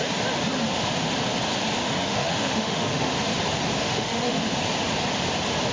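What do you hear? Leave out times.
Whitewater of the Eisbach's standing river wave rushing and churning, a loud steady rush with no let-up.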